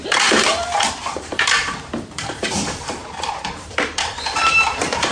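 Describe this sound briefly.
A dog moving about a small room with a run of sharp knocks and clatters.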